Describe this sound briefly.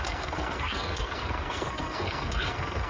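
A vehicle engine idling steadily with a low rumble, with scattered sharp clicks.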